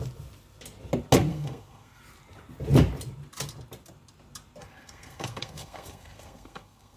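Scattered clicks and knocks of a wire brake pull rod being worked loose by hand from a twin-tub washing machine's spin-dryer brake lever, metal hooking against the plastic tub housing; one knock about two and a half seconds in is the loudest.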